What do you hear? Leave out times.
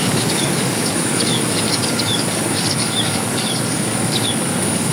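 Outdoor ambience of birds chirping over a steady hiss: many short, quick chirps scattered throughout.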